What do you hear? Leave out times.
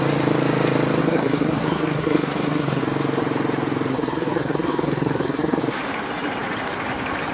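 A sharp click.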